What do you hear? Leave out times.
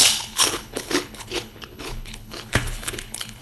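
Close-miked chewing and crunching of deep-fried puri and samosa.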